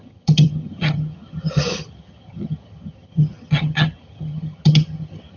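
A scattered handful of sharp computer clicks, keyboard keys and mouse buttons, picked up faintly by a video-call microphone, with a brief soft hiss about one and a half seconds in.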